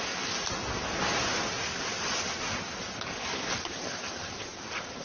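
Steady rushing hiss of a slab avalanche's snow sliding down the slope, picked up by a small camera microphone, with three sharp clicks along the way.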